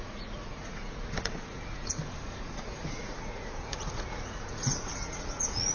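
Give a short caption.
Outdoor countryside ambience: a steady high insect buzz with scattered bird chirps.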